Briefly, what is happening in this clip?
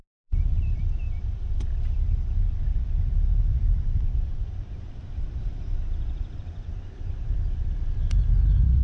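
Low, unsteady rumble of wind buffeting the microphone, swelling and easing throughout.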